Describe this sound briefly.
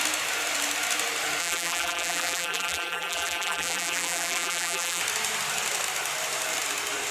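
N-gauge model electric trains, a 209 series set and an E259 series Narita Express, running on the track: a steady, dense mechanical rattle of wheels over rail joints and small motors.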